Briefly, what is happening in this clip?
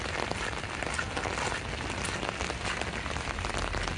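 Steady rain falling, with many sharp taps of single drops heard over the constant hiss.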